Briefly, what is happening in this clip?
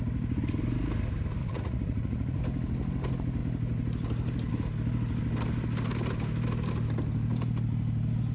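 Honda CRF250L's single-cylinder four-stroke engine running under way, its note rising and falling with the throttle.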